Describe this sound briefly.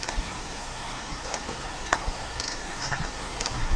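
Irregular clicks of a computer mouse and keyboard, a dozen or so short taps at uneven intervals, over a steady low microphone hiss.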